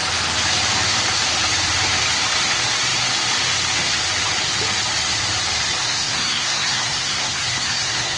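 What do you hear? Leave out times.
Whole pomfret frying in hot oil in a metal baking tray: a steady sizzle.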